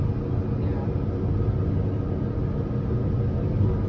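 Steady rumble and hum of a Morgantown Personal Rapid Transit pod, a rubber-tyred electric car, running along its concrete guideway, heard from inside the cabin.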